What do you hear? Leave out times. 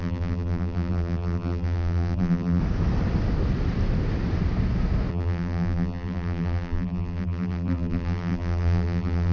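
Airflow buffeting the microphone of a wing-mounted action camera on a hang glider in flight.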